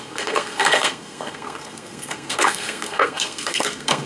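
Card-backed plastic blister packaging being handled and opened, giving a series of short clicks and crinkles in a few scattered clusters.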